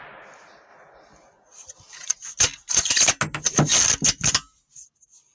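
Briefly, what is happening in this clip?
A single shot from a Ruger American bolt-action rifle in .308 firing Winchester 150-grain ammunition, loud and sudden.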